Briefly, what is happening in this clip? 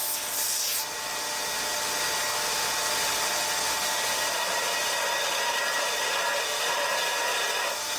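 Belt grinder grinding a piece of 1084 high-carbon steel against its contact wheel: a steady grinding hiss over a steady motor whine.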